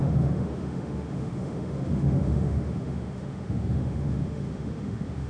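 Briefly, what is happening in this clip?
Steady rain with a long roll of thunder.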